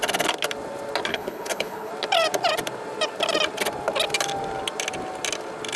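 Small clicks and taps of screws and a fish-finder mount base being handled and screwed down by hand, with a couple of short squeaks about two and three seconds in.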